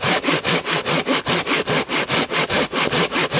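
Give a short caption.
Hand pruning saw with a curved blade cutting through a dead standing tree trunk in quick, steady back-and-forth strokes.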